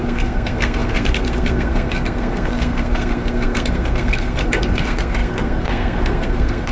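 Typing on a computer keyboard: quiet, irregular key clicks, over a faint steady electrical hum.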